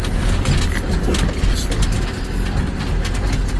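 Excavator's diesel engine running steadily, heard from inside the cab, with irregular cracks and crunches of splintering wood and debris as the bucket and thumb work the demolition pile.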